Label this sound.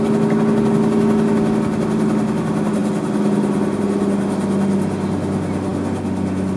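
helicopter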